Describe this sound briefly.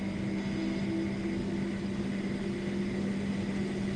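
Boeing 757's jet engines running at low power on the ground, heard from inside the cabin over the wing: a steady drone with a strong low hum and fainter higher tones that slowly drift up and down.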